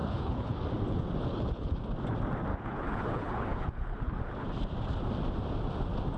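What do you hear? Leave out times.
Wind buffeting the microphone over the roar of the Lightning Rod wooden roller coaster train running at speed along its track, loud and continuous with constant clattering.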